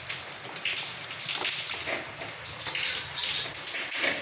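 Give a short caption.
Water splashing and dripping as a wire spider skimmer scoops boiled fruit slices out of a steel pot of hot cooking water, with short irregular splashes and small knocks.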